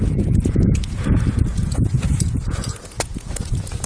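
Wind buffeting the microphone in an uneven, gusty rumble that rises and falls, with scattered sharp clicks and knocks.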